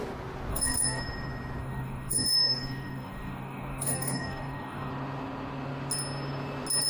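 A bicycle bell rung about five times, mostly as quick double dings, every second and a half or so, each ring short and high. A low steady hum runs underneath.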